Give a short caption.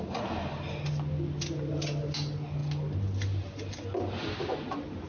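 Peeled raw potato being slid across the blades of a pink plastic handheld slicer to cut thin slices, with irregular faint clicks and taps of plastic against a plastic cutting board and a couple of short scrapes.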